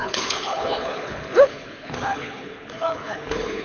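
Badminton footwork and racket play on a wooden gym court: scattered taps and thuds, with a short rising squeak about one and a half seconds in. Faint voices sit behind.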